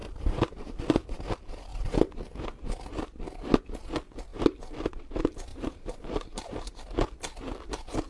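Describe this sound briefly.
Shaved ice crunching: a metal spoon scoops through a bowl of finely shaved ice and the ice is bitten and chewed, making a dense, irregular run of crunches.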